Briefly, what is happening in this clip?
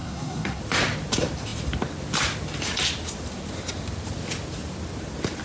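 A deck of tarot cards being shuffled by hand.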